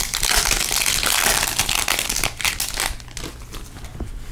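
Baseball card pack wrapper being torn open and crinkled as the cards are pulled out: a dense run of crackles in the first second and a half, then sparser and quieter.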